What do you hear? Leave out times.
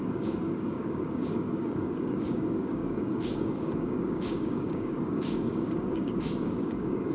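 Propane burner of a small melting furnace running steadily at full flame, a loud even rush of burning gas, as roasted galena buttons are melted down to silver.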